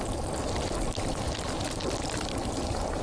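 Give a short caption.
Calming ambient background sound: a steady hiss with frequent, irregular crackles and pops.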